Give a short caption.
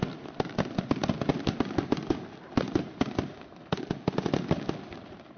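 Aerial fireworks display.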